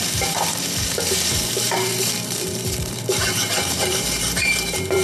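Seared beef sizzling in a hot wok as a wooden spatula scrapes it out, with scattered light scrapes, clicks and brief clinks of spatula on the pan.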